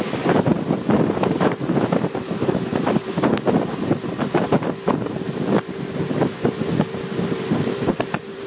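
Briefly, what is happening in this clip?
Jet boat running fast on a river: heavy wind buffeting the microphone over the boat's steady engine drone and rushing water.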